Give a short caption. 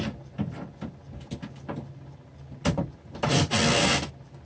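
Handling noise from a die-cast toy car being turned over in the fingers close to the microphone: scattered soft rubs and clicks.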